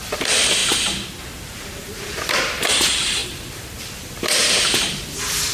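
Pneumatic vise on a Hyd-Mech DM-10/2 band saw being cycled: a sharp metallic clack, each followed by a short hiss of air, repeating about every two seconds, with a double clack about two and a half seconds in.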